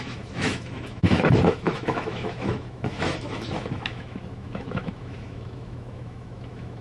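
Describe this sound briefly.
A cardboard shipping box being opened and unpacked by hand: irregular rustling and scraping of cardboard flaps and packing, with sharp knocks and clicks.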